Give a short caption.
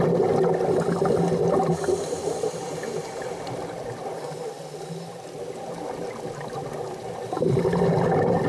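A scuba diver breathing through a regulator: a short hiss on each inhale.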